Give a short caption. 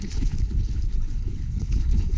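Trek Slash full-suspension mountain bike descending a rough trail, heard from a mounted action camera: a steady low rumble of tyres and wind on the microphone, with constant rattling and clicking from the bike over the bumps.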